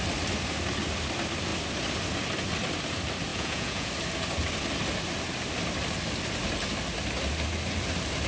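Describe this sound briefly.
Hail and rain falling steadily on pavement and parked cars: a dense, even hiss of countless small impacts.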